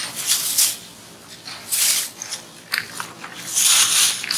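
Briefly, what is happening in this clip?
Dry leaf litter crunching and rustling in irregular bursts under the feet of walking monkeys.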